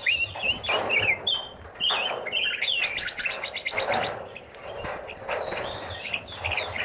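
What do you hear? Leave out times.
Several caged songbirds chirping and singing at once, many quick high notes overlapping.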